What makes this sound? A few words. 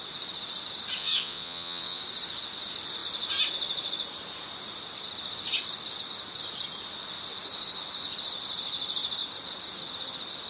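chirps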